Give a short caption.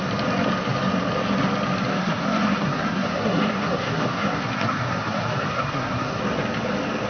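Model diesel locomotive's DCC sound decoder playing a diesel engine idling steadily.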